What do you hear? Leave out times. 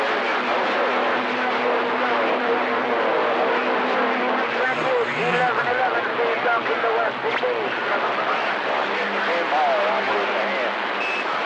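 CB radio receiver's speaker playing a busy channel.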